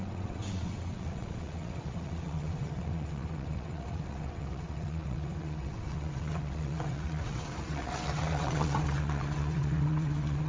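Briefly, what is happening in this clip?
A motor running with a steady low hum.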